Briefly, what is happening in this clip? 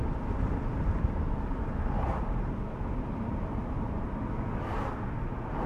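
Inside the cabin of a 1973 Mercedes-Benz 450SEL cruising at steady speed: a low, even rumble from its 4.5-litre V8 and the road, with tyre and wind noise.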